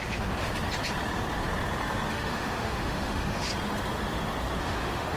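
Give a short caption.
Steady low background rumble of distant road traffic.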